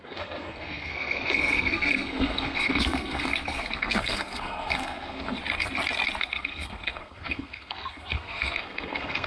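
Bicycle with studded tyres rolling over a snow-dusted gravel beach: steady crunching and rattling, with many irregular sharp clicks from stones and the bike.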